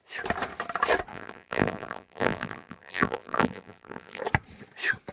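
Thin paper cups being nested and stacked quickly by hand: a run of short rustling, scraping clatters, about six in a few seconds.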